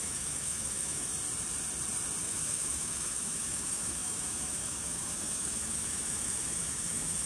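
Steady outdoor background hiss, strongest high up, over a faint low rumble; no distinct sound stands out and the wolf's steps are not heard.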